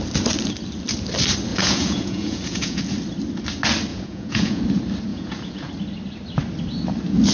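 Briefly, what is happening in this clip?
A large rock thrown down a steep, stony slope, knocking and clattering in scattered, irregular impacts as it tumbles and bounces down until it stops.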